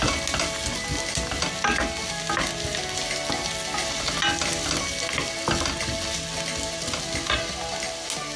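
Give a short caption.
Carrots, onion and garlic sizzling in hot oil in a stainless steel pot, while a wooden spoon stirs them, scraping and clicking sharply against the pot's sides.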